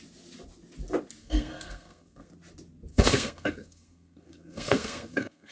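Objects being handled, a run of irregular knocks and clatters, the loudest about two and a half seconds in.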